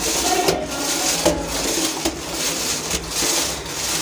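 Paint roller rolled back and forth over a wall, a repeated swishing, with a couple of sharp knocks.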